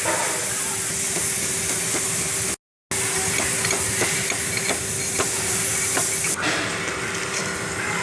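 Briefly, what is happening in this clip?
Dry granular refractory ramming mass being worked around a steel former.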